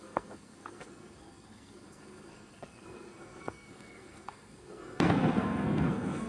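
Footsteps on stone steps, then, about five seconds in, a sudden loud rushing noise that fades slowly.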